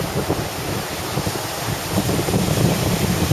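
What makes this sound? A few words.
ocean waves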